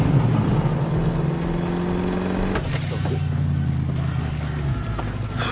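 1969 Ford Mustang's V8 engine running steadily at cruising speed. The engine note drops about halfway through.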